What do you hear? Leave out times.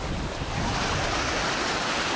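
Sea waves washing ashore, with wind gusting on the microphone.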